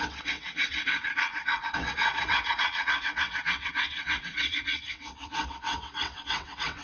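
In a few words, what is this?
scraper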